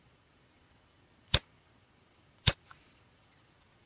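Two sharp, single clicks from computer input about a second apart, made while entering values in a CAM software dialog; otherwise only faint room hiss.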